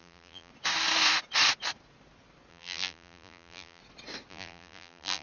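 Cordless drill run in short bursts, its bit boring out the cable hole in a plastic antenna housing. The longest burst, about half a second, comes a little over half a second in, with two shorter bursts just after and a few brief ones later.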